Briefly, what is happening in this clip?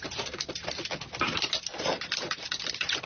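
Close-up eating sounds: wet chewing and slurping of a thick corn soup sipped from spoons, a dense run of small mouth clicks.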